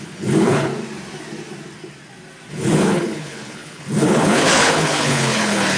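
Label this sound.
car exhaust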